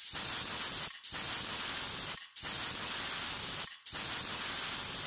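Aluminium pressure cooker whistling: steam hisses loudly out past the weight valve in four blasts, one straight after another with only brief breaks between them. The whistles are the sign that the cooker is at full pressure, and they are counted to time the cooking.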